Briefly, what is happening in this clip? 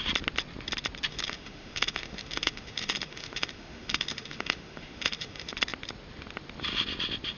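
Footsteps on artificial turf.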